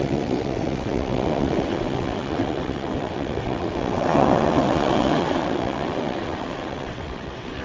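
Sea surf breaking and washing up onto a beach, a steady rush with one louder wave crash swelling up about four seconds in. Wind buffets the microphone.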